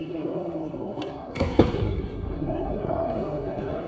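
Indistinct background chatter echoing in a large sports hall, with a single sharp thump a little under two seconds in.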